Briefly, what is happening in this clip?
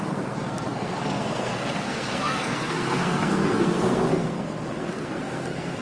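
A motor vehicle passing.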